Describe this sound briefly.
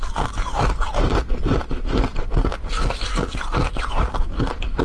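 Hard-frozen coloured ice being bitten and chewed: a dense, continuous run of crunches.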